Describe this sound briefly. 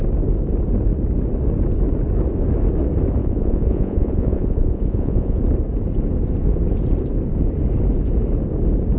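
Wind buffeting the camera microphone: a steady, low rumbling noise.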